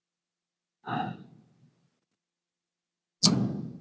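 A man's breath sounds in a pause before speaking: a short sigh about a second in and a sharp intake of breath near the end, with silence between.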